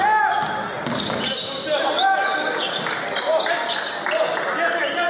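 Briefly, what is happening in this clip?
A basketball bouncing on a hardwood gym floor during live play, under the voices of spectators chatting, all echoing in a large gymnasium.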